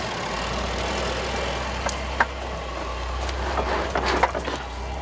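2014 Range Rover Sport crawling slowly over a dirt trail: a steady low engine hum, with the tyres crunching over dirt and twigs in scattered sharp clicks.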